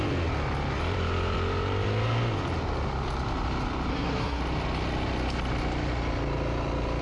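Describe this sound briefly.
Yamaha WR250F four-stroke single-cylinder dirt bike engine being ridden, revving up and down with the throttle.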